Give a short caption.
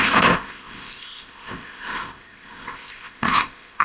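Hand tools working on a rusty angle grinder's metal parts: screwdriver clicks, scraping and small knocks as its screws are undone and the armature bearing is worked off in a vise.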